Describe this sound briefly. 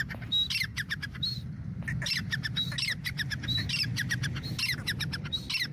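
Grey francolin (teetar) calling loudly.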